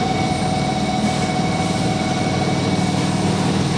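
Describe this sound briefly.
Electric train car heard from inside.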